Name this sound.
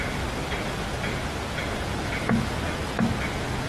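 cricket bat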